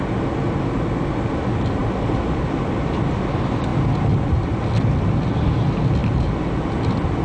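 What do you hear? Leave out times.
Steady road noise heard from inside a moving car: engine and tyres running on asphalt.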